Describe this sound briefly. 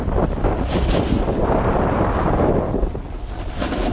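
Wind buffeting the microphone of a camera moving fast downhill, mixed with the hiss and scrape of edges sliding on hard-packed groomed snow.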